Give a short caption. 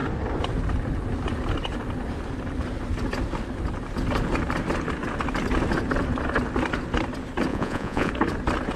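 Canyon Torque AL full-suspension mountain bike descending a rough dirt downhill trail, heard from the rider's chest: tyres rumbling over dirt and rocks, with frequent clicks and knocks as the bike rattles over the ground.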